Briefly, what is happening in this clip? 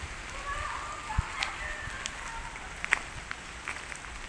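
Outdoor park ambience.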